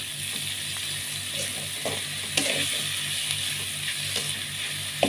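Anchovy-and-chili sambal sizzling in a metal wok while a metal spatula stirs and scrapes it, with a few sharp clinks of the spatula against the pan.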